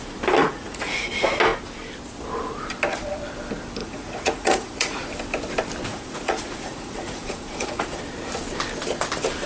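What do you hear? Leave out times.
Screwdriver work on the plastic housing of a Singer Graflex Study Mate II filmstrip viewer as its screws are put back in: scattered small clicks and knocks of metal on plastic.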